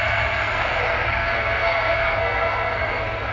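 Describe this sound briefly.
Express passenger train passing at speed on the main line, a continuous rumble with steady tones that fades steadily as the train draws away.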